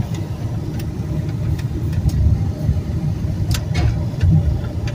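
Car driving slowly, its engine and road rumble heard from inside the cabin, with a few faint light clicks.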